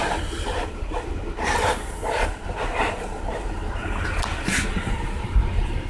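Steady low rumble of handling noise with a few faint scrapes and one sharp click about four seconds in, as a clear plastic tray of PCB etching solution is handled on the bench.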